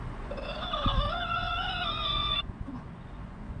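A woman's high-pitched, wavering whimpering hum, held for about two seconds and then cut off abruptly. It is a nervous sound as she tries a lipstick shade she is scared of.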